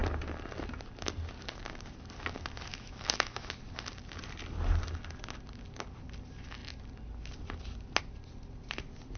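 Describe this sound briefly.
Hands crushing and squeezing loose powdered Colift gym chalk in a bowl: soft crunching with many sharp little crackles.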